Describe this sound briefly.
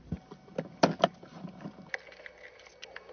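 Back panel knocking and clattering as it is set into the amp cabinet.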